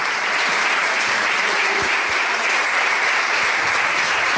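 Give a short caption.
An audience clapping.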